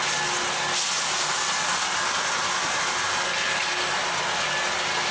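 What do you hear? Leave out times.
Vacuum emulsifier mixer running, its agitator churning liquid in the vessel with a steady machine hum.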